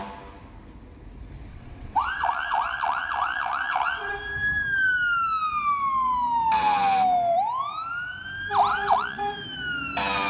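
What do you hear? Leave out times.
Scania fire engine leaving on an emergency call.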